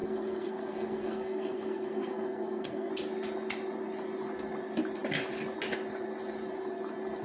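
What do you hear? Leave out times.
A pot of daal, chana and turnip curry simmering on an electric cooktop, with scattered bubble pops and clicks over the cooktop's steady hum.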